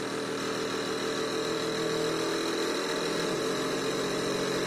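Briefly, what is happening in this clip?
Cummins diesel engine running steadily at idle.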